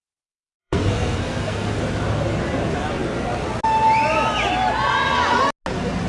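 Street noise: a vehicle engine running with a low hum under crowd chatter, starting abruptly about half a second in. From about three and a half seconds in, voices call out loudly over it, and the sound cuts out briefly just before the end.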